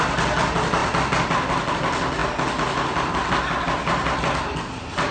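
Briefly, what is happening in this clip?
Two metal spatulas rapidly chopping and scraping ice cream mix on a steel cold plate, a fast, continuous clatter, over a steady low hum.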